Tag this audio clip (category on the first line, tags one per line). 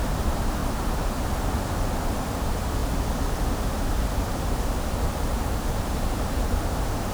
Soundscapes > Nature
Dendrophone
phenological-recording
soundscape
data-to-sound
field-recording
alice-holt-forest
modified-soundscape
weather-data
artistic-intervention
sound-installation
nature
raspberry-pi
natural-soundscape